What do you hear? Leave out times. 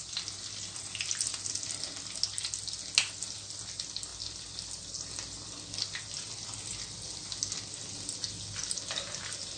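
Cheese-dough sticks shallow-frying in hot oil in a non-stick pan: a faint, steady sizzle with fine crackles. A few light taps come from a fork moving the sticks in the pan.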